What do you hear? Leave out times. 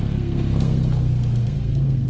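ATV (four-wheeler) engine running while it tows a core aerator.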